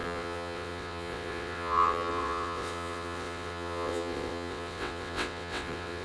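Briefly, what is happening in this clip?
Live instrumental accompaniment holding a sustained chord that slowly fades.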